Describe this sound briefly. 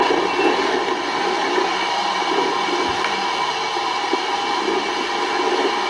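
Wind noise from tornado footage playing through a laptop's speakers.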